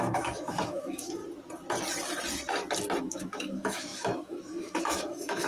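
Metal spoon stirring thick mango pulp in a steel pot, clinking and scraping against the pot's sides at irregular moments.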